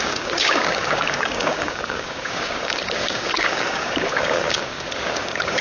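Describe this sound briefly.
Kayak paddle strokes in calm river water: the blades dip and splash, and drips fall from them at irregular intervals.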